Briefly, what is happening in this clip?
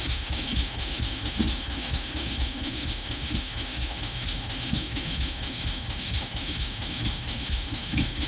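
Deba knife blade scraped rapidly back and forth on a wet Shapton Kuromaku #240 coarse whetstone, grinding chips out of the edge.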